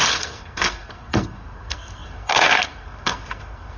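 Cut pieces of a plastic jug being handled and cleared away: crinkling plastic rustles and a few sharp clicks and knocks, the loudest a brief rustle about two and a half seconds in.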